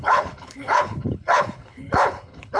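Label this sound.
dog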